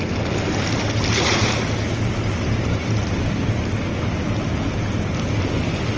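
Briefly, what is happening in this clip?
Wind buffeting the microphone beside open river water.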